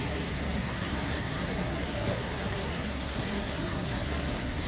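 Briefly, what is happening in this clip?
Wheels of a wire shopping cart rolling over a concrete store floor: a steady, low rumble.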